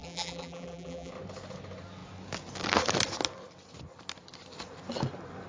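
Paper food wrapping rustling and crinkling as it is handled close to the microphone, loudest for about a second starting about two and a half seconds in, with a few light clicks and knocks before it.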